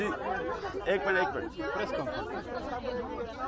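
Several people talking over one another, their voices overlapping into indistinct chatter.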